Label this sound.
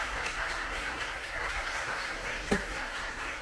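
applause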